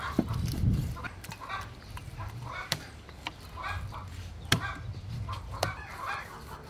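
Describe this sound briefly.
Chickens clucking over and over, with a few sharp knocks of a knife blade striking a wooden chopping board.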